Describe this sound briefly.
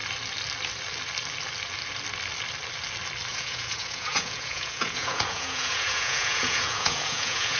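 Cauliflower, peas, onion and tomato sizzling in oil in a kadhai while a spatula stirs and scrapes them through the masala.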